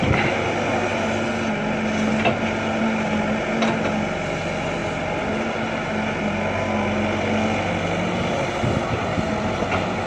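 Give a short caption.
Sumitomo S265 hydraulic crawler excavator's diesel engine running steadily while it digs. There are a few short knocks.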